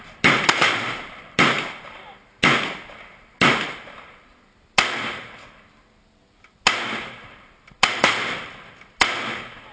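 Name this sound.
rifle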